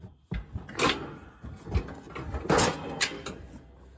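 Metal clanks and rattles from a steel cattle chute and the calving chains on a calf's legs: several sharp knocks, the loudest about a second in and near three seconds.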